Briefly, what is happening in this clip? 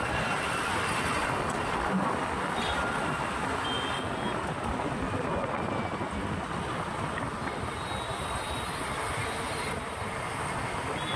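Road traffic noise heard while travelling along a busy highway: a steady rush of engines and tyres.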